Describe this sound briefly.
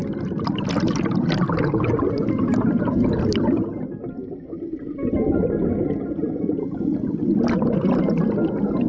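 Underwater sound through an action camera's waterproof housing: a dense low rumble with irregular bubbling crackle as scuba divers' exhaled bubbles rise past the camera.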